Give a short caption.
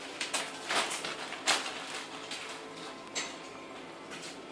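Irregular knocks and clatter of tools and small parts being handled on a bare concrete floor, about six sharp ones.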